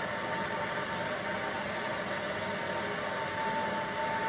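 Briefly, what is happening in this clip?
Gas blowtorch burning steadily with a rushing hiss and a faint whistle that comes and goes, heating copper pipework for a soldered joint.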